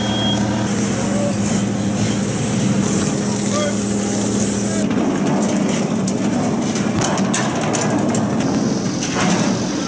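Heavy diesel machinery running steadily as the cargo ship's crane hoists a forklift, with one short high beep near the start. About halfway the sound changes to busier dockside noise: engines running under scattered knocks and clanks.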